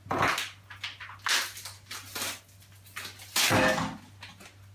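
Kitchen utensils and cookware handled on a worktop: four short clatters, the loudest about three and a half seconds in, over a faint low hum.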